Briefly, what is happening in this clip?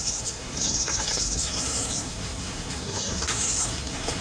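Countryside ambience: high chirping from small birds and insects in short bursts, with a few light knocks and clicks from handling objects.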